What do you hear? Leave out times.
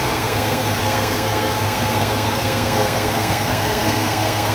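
Steady machine hum: a low drone with several steady tones above it over a hiss, unchanging throughout.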